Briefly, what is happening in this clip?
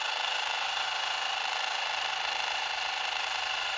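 Jensen model steam engine running on steam from its electrically heated boiler.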